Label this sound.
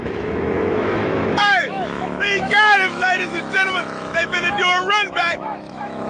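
engine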